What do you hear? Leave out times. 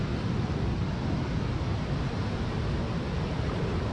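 River rapids rushing and churning over rocks: a steady, loud roar of water.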